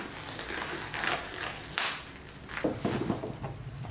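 Thin disposable plastic gloves rustling and crinkling as they are pulled on, with a few sharp plastic clicks and knocks from handling packaging, the loudest near the end.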